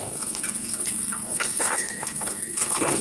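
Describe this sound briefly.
Paver laying machine at work, with an irregular run of sharp metallic clicks and knocks over a steady high hiss.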